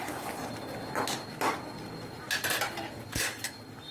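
A metal spatula clinking and scraping against a metal pan while stirring thick, cooking rava kesari so it doesn't stick to the bottom. There are several separate clinks, the loudest about three and a half seconds in.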